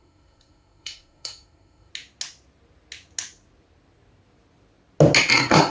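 A hand tool working a new leather pool-cue tip in six short, light scraping strokes, paired two by two. Near the end comes a louder, rough clatter of handling that lasts under a second.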